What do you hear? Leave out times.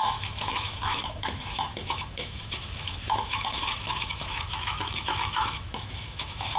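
Metal spoon stirring dry flock powder in a small glass jar.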